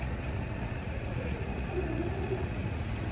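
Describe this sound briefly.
Battery-powered TrackMaster toy train engine running along plastic track, its small electric motor giving a steady hum.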